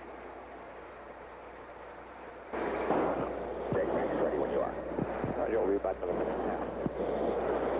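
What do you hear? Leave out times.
Radio transmissions in an F-15 cockpit.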